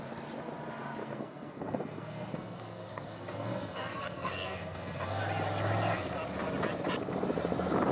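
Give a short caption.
Off-road desert race trucks passing on a sand course.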